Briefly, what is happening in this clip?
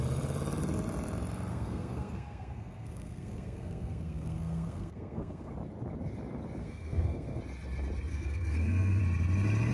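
A car engine revving up and down several times, its pitch climbing and falling in long sweeps.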